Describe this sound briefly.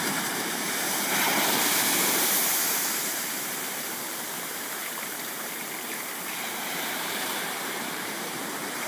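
Ocean surf washing in and breaking against shoreline rocks: a steady wash that swells and falls.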